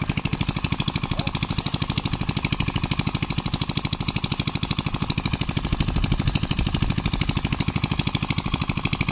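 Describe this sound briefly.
A small engine running steadily at an even idle, with a fast, regular knocking beat.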